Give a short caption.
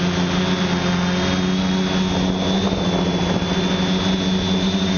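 Quadcopter's electric motors and propellers running steadily in flight, heard close up from a GoPro mounted on the airframe: a loud, even hum with a thin high whine above it.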